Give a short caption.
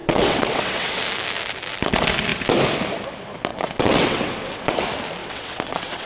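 Aerial fireworks display: a string of sharp bangs at irregular intervals, about seven in all, each trailing off into a fading crackle as the bursts spread.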